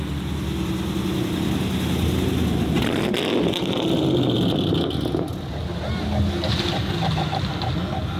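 Modified car engine accelerating hard past, loudest about three to five seconds in, with a burst of sharp crackles, then further engines revving with rising pitch.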